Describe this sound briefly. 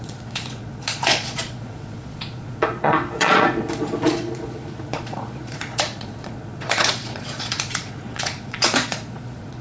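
Scissors cutting open a foil Pokémon booster pack, with scattered crinkles and rustles of the foil wrapper and cards being handled.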